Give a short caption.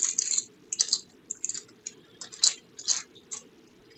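Plastic plant packaging crinkling and rustling as it is handled, in short irregular bursts.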